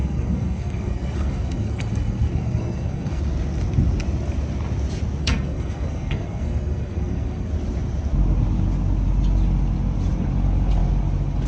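A steady low rumble with a few faint clicks; about seven and a half seconds in, a deeper, steadier hum sets in and runs on.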